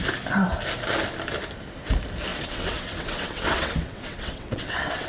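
Baking paper crinkling and rustling in irregular strokes as a rolling pin rolls pastry out between two sheets, with a soft knock about two seconds in.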